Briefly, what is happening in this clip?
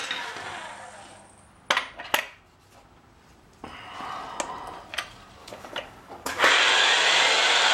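Oster power pipe-threading machine running.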